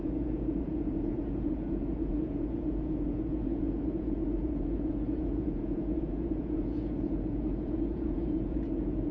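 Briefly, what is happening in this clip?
Steady in-flight cabin noise of a jet airliner: the constant low rumble of the engines and airflow, unchanging throughout.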